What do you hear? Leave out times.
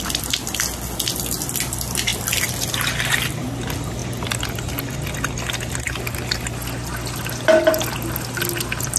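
Running and splashing water from a garden hose and a clear plastic pipe feeding a marble-run water slide. Scattered sharp, ringing clacks break through the water.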